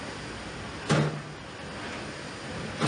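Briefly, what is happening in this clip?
Stainless steel side panel of a Stoelting soft-serve ice cream machine knocking and clanking against the cabinet again and again as it is worked into place, over the steady hum of the running machine.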